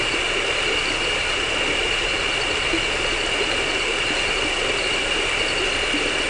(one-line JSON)
{"title": "Pedernales River, TX, USA - Pedernales Riverbed", "date": "2015-10-03 21:45:00", "description": "Recorded with a Marantz PMD661 and a pair of DPA 4060s", "latitude": "30.30", "longitude": "-98.24", "altitude": "247", "timezone": "America/Chicago"}